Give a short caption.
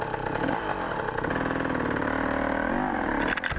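Enduro dirt bike engine revving up and down without a break, its pitch rising and falling with each turn of the throttle, with a few sharp knocks over rough ground.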